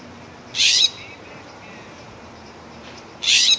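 Scrub jay screeching: two harsh, rasping calls, one about half a second in and another near the end.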